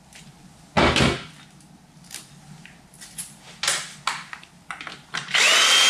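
Ryobi cordless drill spinning out an engine cover screw near the end, a short steady whine at one pitch. Earlier, a single knock about half a second in and light clicks of screws and tools being handled.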